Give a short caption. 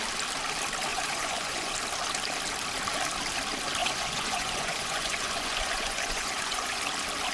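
Running water, like a stream, making a steady, even rush.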